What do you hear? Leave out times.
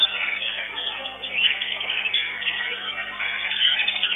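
Several white-rumped shamas singing at once: a dense, unbroken stream of quick whistled phrases, trills and chips, with a steady low hum underneath.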